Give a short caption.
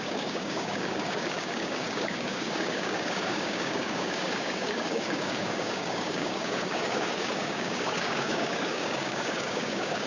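Water trickling and running steadily through an aquaponics system's tanks and pipes.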